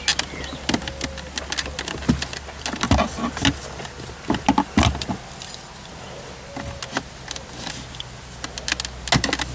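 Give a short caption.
Irregular plastic clicks, taps and knocks of a car's dashboard trim panel being pried and worked loose from its retaining clips by hand. The clicks are scattered.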